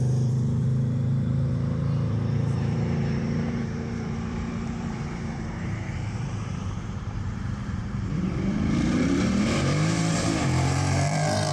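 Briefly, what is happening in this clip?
Jeep Grand Cherokee SRT's 6.4-litre Hemi V8 through a Corsa cat-back exhaust, running low and steady.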